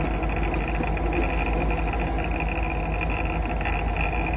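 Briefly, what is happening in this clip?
Alaska Railroad diesel locomotive running steadily along the track.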